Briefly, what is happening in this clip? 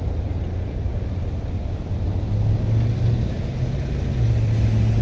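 Road traffic.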